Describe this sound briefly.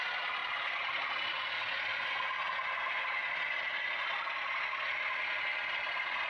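Model train running on the layout: a pair of model Class 37 diesel locomotives hauling coaches, with a steady, continuous rattle and clatter of wheels and motors on the track.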